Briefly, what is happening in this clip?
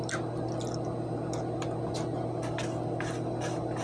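Soft eating sounds: a spoon clicking and scraping on a plate.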